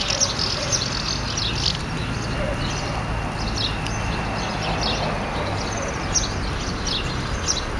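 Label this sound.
house martin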